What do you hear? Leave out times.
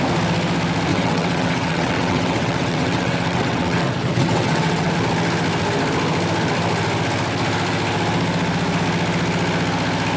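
Lycoming IO-360 four-cylinder horizontally opposed, fuel-injected aircraft engine running steadily on a dynamometer test rig, loud through short open exhaust stacks.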